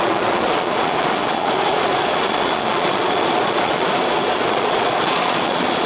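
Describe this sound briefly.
Steady din of meatball production-line machinery: motor-driven stainless mesh conveyors and a spiral conveyor running continuously, with a few steady whining tones over the mechanical rumble.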